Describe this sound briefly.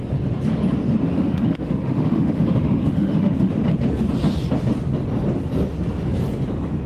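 Kawasaki C151 MRT train, fitted with permanent magnet synchronous motors, running along the track, heard from inside the car.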